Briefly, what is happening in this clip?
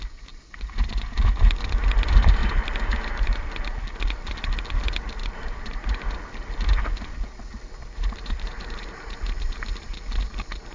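Mountain bike riding over a rough dirt trail, heard from a camera on the rider: tyres on dirt, the bike rattling over bumps, and wind rumbling on the microphone.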